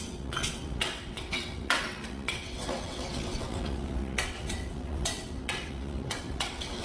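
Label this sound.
bowl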